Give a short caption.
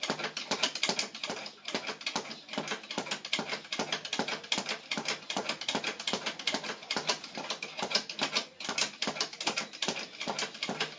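Speed bag being punched in a fast, steady rattle of hits.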